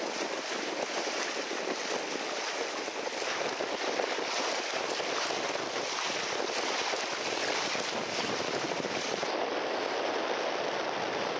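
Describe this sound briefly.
Water rushing and splashing along a sailboat's hull as it sails through chop, with wind buffeting the microphone.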